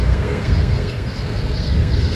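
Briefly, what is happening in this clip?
Outdoor mountain ambience.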